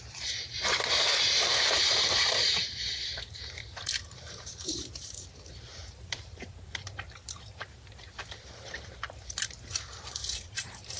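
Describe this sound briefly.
A person chewing French fries close to the microphone.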